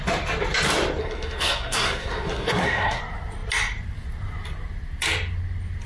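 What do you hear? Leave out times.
Scattered clicks, taps and rubbing of a new plastic worm-gear housing being handled and pressed into place against a garage door opener's frame.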